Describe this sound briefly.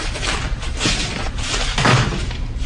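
Dishes and small kitchen items clattering as they are handled, a run of scattered knocks and clicks.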